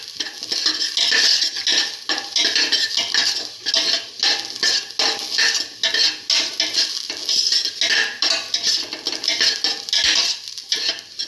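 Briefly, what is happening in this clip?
Sliced onion, shallots and ginger sizzling in oil in a stainless steel pan, stirred without pause.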